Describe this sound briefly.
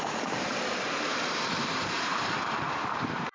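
A police van's siren sweeping up and down in pitch over passing traffic.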